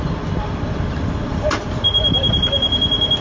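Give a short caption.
2006 New Flyer D40LFR diesel bus idling at a stop.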